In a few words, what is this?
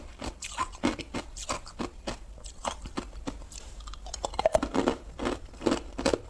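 ice chewing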